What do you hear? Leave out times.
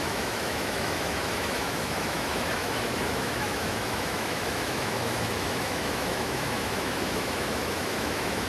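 Heavy tropical rain pouring down steadily, an even unbroken hiss of water.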